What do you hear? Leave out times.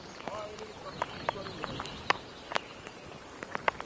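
Monsoon wind and rain: a steady rushing noise with scattered sharp taps like raindrops striking.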